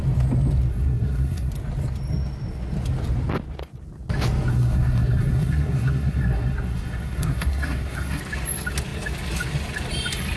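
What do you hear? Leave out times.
Car engine and tyre noise heard from inside the cabin while driving.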